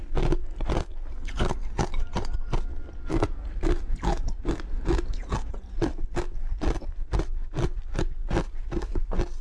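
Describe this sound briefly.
Hard ice dusted with matcha powder being bitten and chewed.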